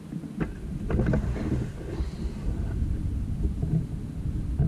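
Low, rough rumbling on the microphone of a body-worn camera, with a few sharp clicks and knocks about half a second in, after about a second, and near the end.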